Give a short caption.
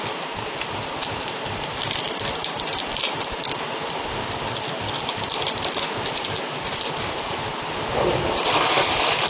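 Pot of water on a stove coming to a simmer: small bubbles ticking and popping in an irregular patter.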